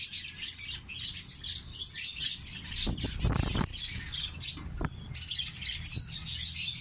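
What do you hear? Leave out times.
A mixed aviary flock of zebra finches and budgerigars chirping and chattering without a break, many birds calling over one another.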